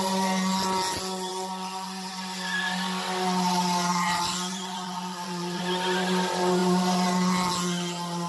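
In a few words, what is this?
car engine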